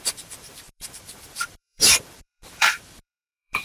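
A few short, faint scraping and rubbing sounds of the logic board and tools being handled, the loudest about two seconds in and again shortly before three seconds.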